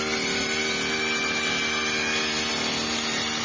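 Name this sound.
brush cutter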